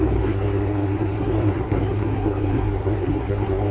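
Steady low background hum and rumble with no distinct events.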